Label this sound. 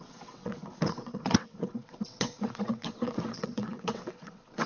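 footsteps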